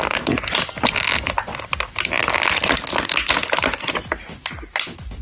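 Clear plastic toy packaging crinkling and crackling in irregular clicks as a small plastic piece is worked out of it by hand.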